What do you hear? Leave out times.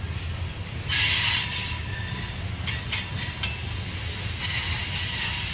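Freight train of covered hopper cars rolling past: a steady low rumble of steel wheels on rail.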